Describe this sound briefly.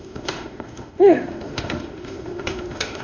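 Metallic clanks and clicks from a hoverboard go-kart attachment as its frame is handled and adjusted.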